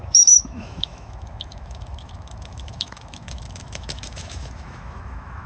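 A single short, high-pitched whistle blast about half a second in, a recall signal to the dog. Faint scattered ticks follow.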